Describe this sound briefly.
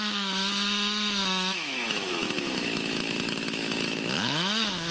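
Two-stroke chainsaw making a felling cut into a cherry tree trunk at full throttle, the engine dropping off and picking back up several times and its pitch wavering as the chain bites into the wood.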